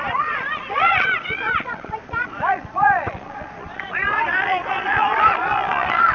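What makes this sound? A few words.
whistle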